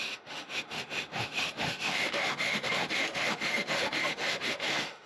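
Small hand saw cutting into a wet, debarked log in quick, even back-and-forth strokes, about five a second. The strokes are lighter at first, heavier from about two seconds in, and stop about five seconds in.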